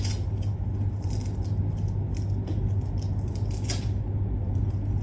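Coiled Monster Rock guitar cable being handled and unwound, its jacket rustling and scraping in the hands, with a sharper scratch about three and a half seconds in; the handling noise then dies away.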